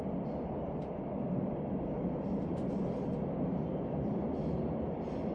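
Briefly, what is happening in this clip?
Cabin noise of a Korail Nuriro electric multiple unit running along the line: a steady rumble and hum from the wheels and running gear.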